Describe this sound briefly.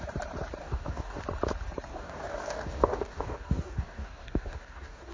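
Young racing pigeons' wings clapping and flapping in short, irregular strokes as birds take off from and land on a tile roof.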